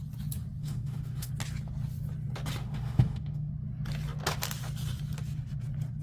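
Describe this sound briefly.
Paper sticker sheets being handled and slid over planner pages: scattered light rustles and scrapes.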